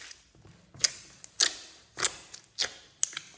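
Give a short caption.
Hands squishing and kneading a big mass of slime mixed with sprinkles, beads and glitter in a glass bowl: sticky squelches and crackling pops in irregular bursts.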